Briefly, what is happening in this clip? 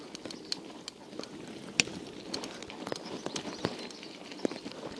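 1991 Scott Montana mountain bike rolling over a rough road surface, with rolling noise and its frame and parts rattling in irregular clicks and knocks.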